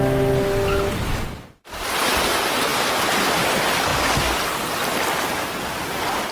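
The last strummed acoustic guitar chord rings out and dies away; after a sudden cut, shallow ocean surf washes over sand at the shoreline with a steady rushing noise that fades out near the end.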